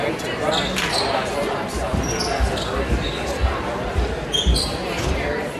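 A basketball being bounced on a hardwood gym floor, regular bounces about two a second starting about one and a half seconds in, over the chatter of a gym crowd.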